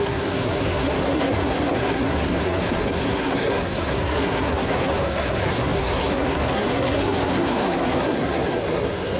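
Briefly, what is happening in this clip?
Freight train of open-top hopper cars rolling past close by, with steady wheel-on-rail noise.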